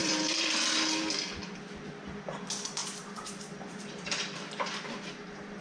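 Remote-controlled dog treat dispenser switching on with a click and running for about two seconds with a steady hum and a rattling hiss as it dispenses treats. Scattered light ticks follow, a pug's claws on a tile floor.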